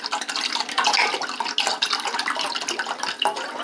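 Red wine poured from a glass bottle into a stainless steel saucepan: a steady splashing stream dotted with small irregular splashes.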